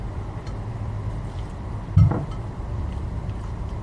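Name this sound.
knock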